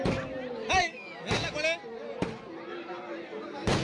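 Firecrackers going off in about five sharp bangs at irregular intervals, over a crowd talking.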